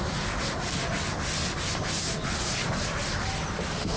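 Blackboard duster wiping chalk off a blackboard in fast back-and-forth strokes: a faint, rhythmic rubbing hiss at several strokes a second.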